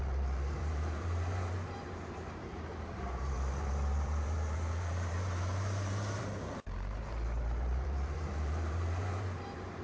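Heavy truck engine running with a loud, steady low drone. The sound cuts out abruptly for a split second about six and a half seconds in, then carries on.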